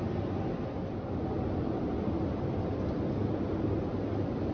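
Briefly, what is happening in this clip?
Steady cabin noise of a Boeing 787-8 at cruise: an even rush of airflow and engine noise.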